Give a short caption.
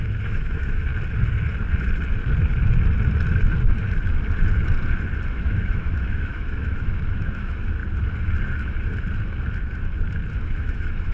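Mountain bike running fast downhill over a rough dirt trail.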